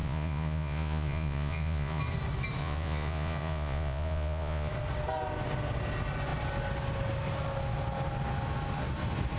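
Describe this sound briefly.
Diesel-hauled freight train passing close by.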